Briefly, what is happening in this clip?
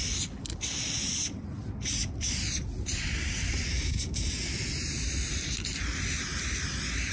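Aerosol spray-paint can hissing as yellow paint is sprayed onto a wall, in long bursts broken by short pauses where the nozzle is let go, with a low rumble underneath.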